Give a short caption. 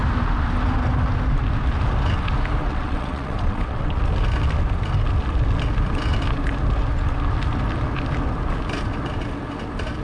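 Wind rushing over the microphone of a bike-mounted camera, with tyre rumble on asphalt, as a Pedego electric bike rolls along a paved path.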